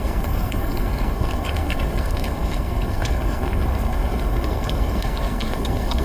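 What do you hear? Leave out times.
Badgers and foxes chewing and crunching peanuts and food scraps, heard as many small irregular clicks over a steady low hum.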